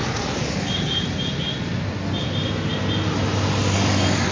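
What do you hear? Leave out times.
Road traffic.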